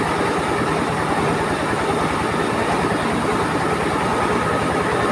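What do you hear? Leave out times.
Truck-mounted rice mill running steadily: a single-cylinder diesel engine driving the rice husker and polisher by belts, with a dense, even mechanical clatter.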